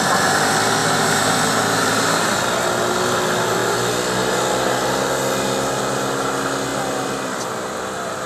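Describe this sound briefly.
Street traffic noise led by small motor scooter engines running and passing, their pitch sliding slowly up and down.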